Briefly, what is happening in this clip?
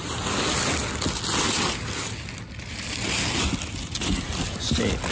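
Folded nylon inflatable fabric rustling and a plastic bag crinkling as hands rummage through the box, with a few brief soft knocks.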